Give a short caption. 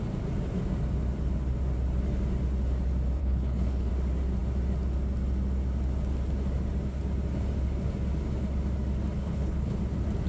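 Steady low drone of a car's engine and tyres on the road, heard from inside the cabin while driving at highway speed.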